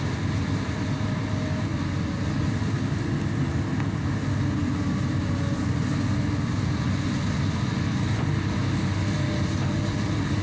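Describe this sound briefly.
Komatsu PC200 hydraulic excavator's six-cylinder diesel engine running steadily at working revs as the machine digs and swings loads of soil, with a faint high whine that rises and falls.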